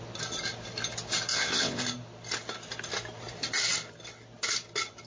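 Kitchen utensils and a large mixing bowl being handled, clattering and clinking in a run of sharp knocks, loudest about one and a half and three and a half seconds in.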